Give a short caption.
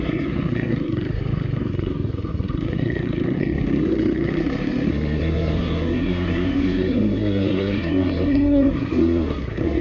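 Dirt bike engine running on a trail ride, its pitch rising and falling with the throttle, with a few brief knocks along the way.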